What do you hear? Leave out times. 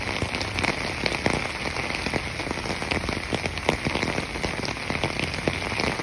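Steady, dense patter of water drops, many small drops striking surfaces without a break.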